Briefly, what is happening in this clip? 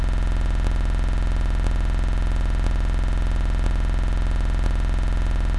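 Steady low electrical hum with a buzzy edge, unchanging throughout.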